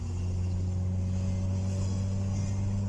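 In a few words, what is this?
car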